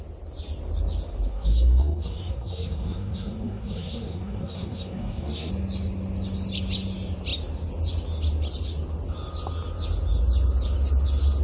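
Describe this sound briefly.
Summer outdoor ambience: a steady high-pitched insect drone with many short bird chirps over it, on top of a continuous low rumble.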